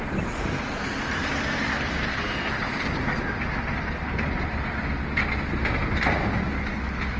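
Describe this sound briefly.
Diesel engine of a truck-mounted telescopic crane running steadily while hoisting a steel girder.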